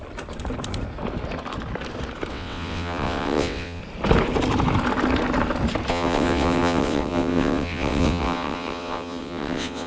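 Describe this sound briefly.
Mountain bike riding down a dirt trail: tyre noise and the rattle of the bike over bumps.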